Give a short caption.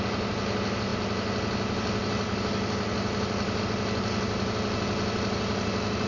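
Engines idling steadily, a low even hum.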